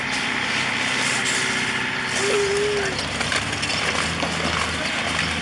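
Strong wind buffeting the microphone as a steady rushing noise over a low hum, with a brief faint voice about halfway through.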